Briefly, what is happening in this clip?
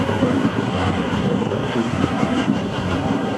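A train hauled by a Tobu Railway C11 steam tank locomotive running past.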